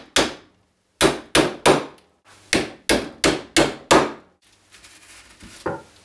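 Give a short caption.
Hammer driving nails into reclaimed barn-board crate sides.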